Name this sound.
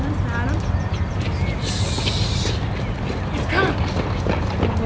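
voices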